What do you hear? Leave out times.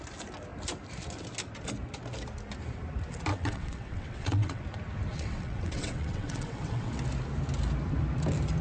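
Utility knife blade on a pipe handle scraping and cutting old window glue from the metal frame of a van's rear-door window opening, giving scattered clicks and knocks.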